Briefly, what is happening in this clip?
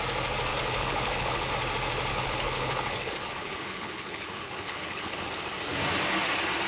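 2001 Pontiac Aztek GT's 3.4-litre V6 running at idle with a misfire on cylinder 4, which the owner suspects is a failing ignition coil.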